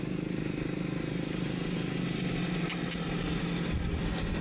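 A motor vehicle engine running steadily with a low hum that grows a little louder near the end, with a couple of faint clicks about three seconds in.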